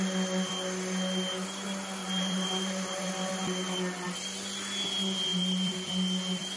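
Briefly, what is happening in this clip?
Random orbit sander with a dust-extraction hose attached, sanding a small white oak piece.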